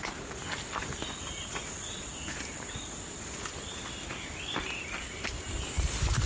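Insects trilling steadily in a high-pitched tone, with a few sharp clicks and faint short chirps. From about five and a half seconds in, louder rustling footsteps push through the garden plants.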